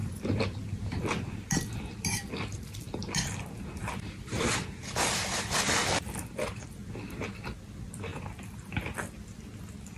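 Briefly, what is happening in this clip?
A person chewing sautéed Brussels sprouts close to the microphone: faint, soft crunches and mouth clicks.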